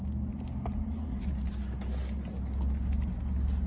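A steady low rumble of a car idling inside its cabin, with faint wet clicks of someone biting into and chewing a burger.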